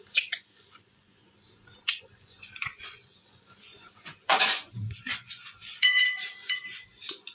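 An egg being cracked open by hand and dropped into a ceramic bowl: scattered light clicks of shell, with a louder knock about four seconds in. Near the end, a metal fork clinks against the bowl with a short ringing note as mixing begins.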